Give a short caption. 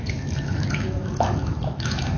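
Thick red sauce being spooned into a glass bowl: faint wet dripping and plopping, with a few light clicks scattered through.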